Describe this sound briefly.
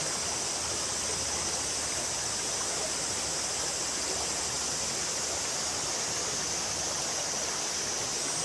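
A clear, shallow stream running steadily, an even, unbroken sound of flowing water.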